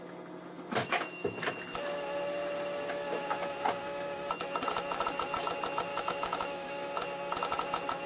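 Starter motor cranking the 1982 Toyota Corolla's four-cylinder engine for about six or seven seconds, a whine with rapid clicking that stops abruptly, after a couple of sharp clicks as the key is turned. The owner takes it for a starter that is going out.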